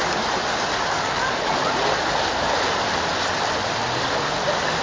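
Steady rushing of the flooded Seine's fast brown water churning around a stone bridge pier, an even noise with no distinct events.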